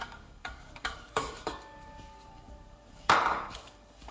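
Kitchen bowls being handled: a plastic bowl knocks and taps against a stainless steel stand-mixer bowl and its wire whisk, several light knocks followed by a ring that holds for about a second and a half. One louder knock comes about three seconds in.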